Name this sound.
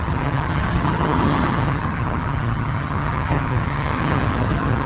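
traffic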